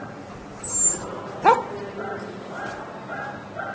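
A small dog gives one short, faint yip, its pitch sweeping sharply upward, about one and a half seconds in, with a brief high squeak just before it.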